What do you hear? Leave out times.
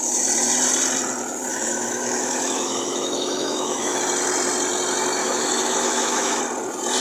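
1946 Conveyancer forklift's four-cylinder petrol engine running steadily just after start-up, its spark timing freshly advanced; it sounds pretty good.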